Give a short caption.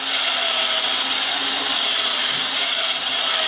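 Robot 2001 toy robot's small electric motor and plastic gears whirring steadily.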